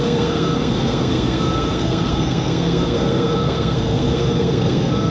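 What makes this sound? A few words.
factory machinery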